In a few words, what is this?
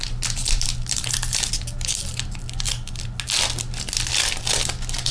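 card pack wrapper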